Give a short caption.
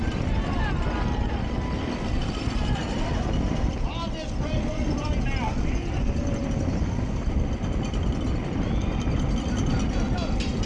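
Heavy wind rush on a bicycle-mounted camera's microphone at racing speed.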